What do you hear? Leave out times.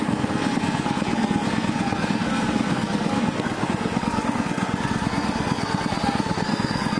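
Victory Cory Ness Jackpot motorcycle's V-twin engine idling steadily.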